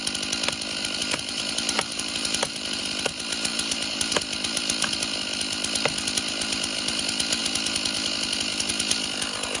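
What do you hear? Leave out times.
Stihl MS461 two-stroke chainsaw idling.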